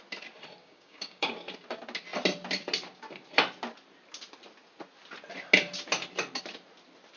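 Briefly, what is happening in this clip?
Metal wrench clinking and scraping against the threaded pipe fitting of a boiler expansion tank, in short bursts of turning with pauses between.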